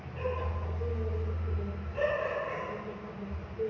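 Two short pitched animal calls in the background, a weaker one about half a second in and a louder one a little after two seconds, over a low steady hum.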